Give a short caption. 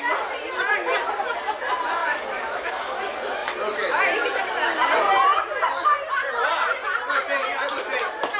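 Several people talking over one another around a dinner table, with bits of laughter mixed in.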